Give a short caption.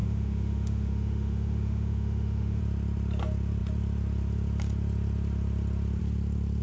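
Side-by-side UTV engine running as the machine drives.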